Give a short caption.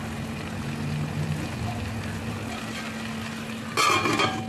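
Eggs and onion masala frying in a pan, a steady sizzle over a low hum.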